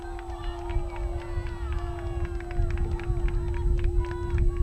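Distant shouting from several football players at once, overlapping calls that mostly fall in pitch, over low wind rumble on the microphone and a steady hum, with scattered short clicks. The shouting follows a goal that levels the match.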